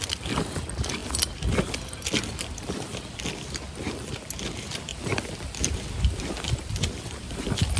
Soundscapes > Urban
Walking to car and driving ambience
A simple stereo recording of walking to my car and driving away. Recorded on iPhone SE (3rd Gen).